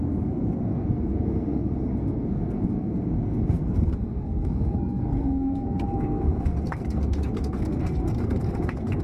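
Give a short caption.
Cabin noise of an Airbus A321neo with Pratt & Whitney geared turbofan engines landing and rolling out on the runway. A loud, steady engine and rolling rumble.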